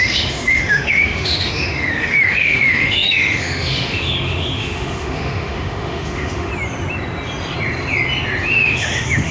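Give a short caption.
Several songbirds chirping and singing in short, overlapping phrases that come in clusters with brief lulls, over a steady faint background noise of open outdoor ambience.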